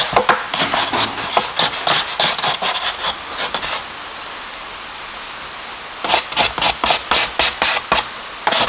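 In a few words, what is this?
charcoal on paper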